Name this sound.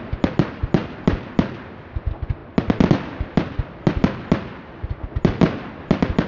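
fireworks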